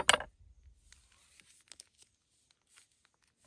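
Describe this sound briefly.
Starch sausages being prepared on a wooden cutting board.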